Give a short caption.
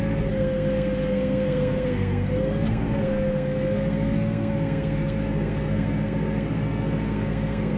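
New Holland backhoe's diesel engine and hydraulics running at working speed while digging a footing trench.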